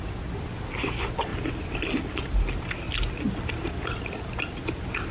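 A person chewing a mouthful of deep-fried ham-and-cheese croquette crusted with crushed Cheetos Puffs: soft, irregular crunching and clicking chews, starting about half a second in.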